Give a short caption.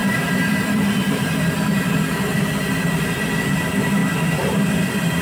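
Gulab jamun dumplings frying in a wide pan of hot ghee, sizzling and bubbling steadily over a constant low rumble.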